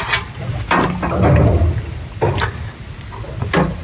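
About five sharp knocks and clunks of hard tractor parts being handled, spaced unevenly, with the loudest near the end.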